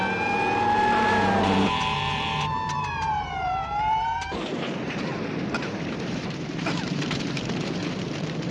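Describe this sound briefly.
Several fire-engine sirens wail and yelp together, overlapping, with two long horn blasts, as the apparatus responds to a call.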